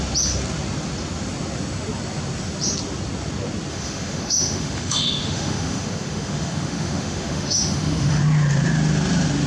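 Outdoor ambience with a steady background hiss, broken every few seconds by a bird's short, high chirp, four times in all. A low sound swells near the end.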